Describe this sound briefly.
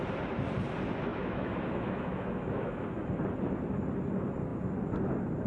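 Thunder from a lightning strike.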